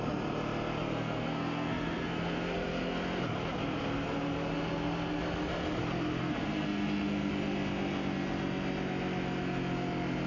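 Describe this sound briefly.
2020 Honda CBR250RR's parallel-twin engine running under way, heard from on board. Its note climbs and drops several times with throttle and gear changes, including engine braking on a closed throttle. Steady wind rush runs underneath.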